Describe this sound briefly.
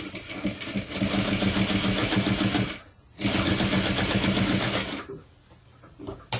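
Sewing machine top-stitching a seam through layered cotton fabric, with rapid, even needle strokes.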